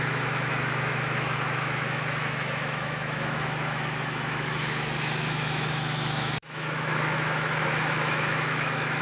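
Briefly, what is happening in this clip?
Mini rice mill (KD 820 Pro 4-in-1 huller, polisher and separator) running steadily under load with a loud, even mechanical drone while milling rice.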